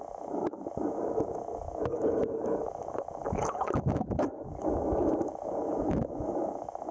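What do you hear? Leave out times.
Stream water heard through a submerged camera: a muffled, gurgling rush with scattered sharp clicks and knocks.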